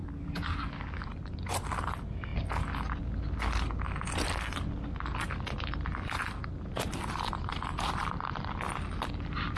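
Footsteps crunching on a gravel-and-sand sandbar, one crunching step after another at a walking pace.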